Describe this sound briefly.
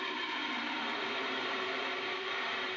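Theremin run through a chain of effects pedals, giving harsh noise: a dense, loud wall of distorted noise over a steady held tone.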